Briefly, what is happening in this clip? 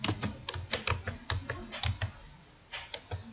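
Typing on a computer keyboard: irregular runs of key clicks.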